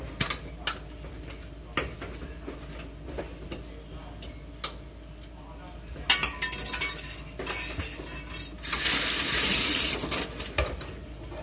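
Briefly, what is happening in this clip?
Spoons and utensils clink and knock against bowls and steel pots.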